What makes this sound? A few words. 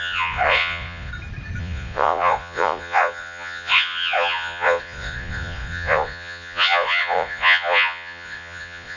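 dog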